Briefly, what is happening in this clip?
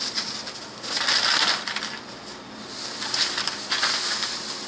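Guinea pigs wheeking with short rising squeals, over rustling and crackling in bursts from a plastic grocery bag being wrinkled and from their scurrying in wood-shavings bedding.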